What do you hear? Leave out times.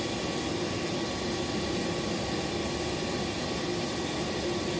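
Gas furnaces running in heat mode: ECM retrofit blower motor, draft inducer motors and lit burners together make a loud, steady rush of air with a steady hum.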